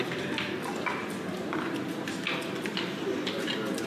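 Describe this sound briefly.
Casino chips clicking as they are set down and pushed across a roulette table's betting layout, scattered sharp clacks over a steady low murmur of room chatter.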